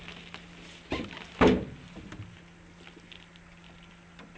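Two hollow thumps on the aluminium hull of a Kazanka boat as a person climbs aboard from the shore, about half a second apart, the second the louder, followed by a few light knocks.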